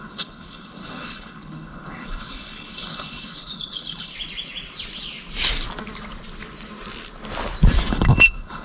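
Hand knocking and rubbing against the camera: a quick run of loud knocks about seven and a half seconds in. Earlier there is only a faint high sound sliding slowly down in pitch.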